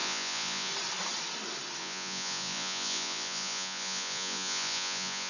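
Compressed air hissing out of a Toyota 4Runner's air-suspension bags as they are let down, the body settling onto them. The steady hiss starts to fade near the end as the bags empty.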